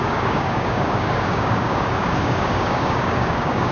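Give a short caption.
Boeing 747-400 jumbo jet rolling out after touchdown, its four jet engines giving a steady, even roar.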